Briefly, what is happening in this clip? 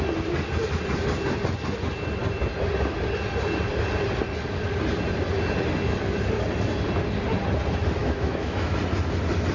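Long freight train of covered hoppers and tank cars rolling past, a steady loud rumble of the cars and their steel wheels on the rails.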